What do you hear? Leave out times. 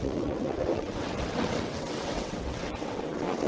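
Wind buffeting the camera's microphone over a snowboard sliding and scraping across packed, groomed snow.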